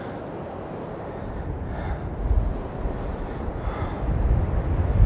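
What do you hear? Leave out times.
Rough surf washing steadily onto a sand beach, the sea choppy and wild.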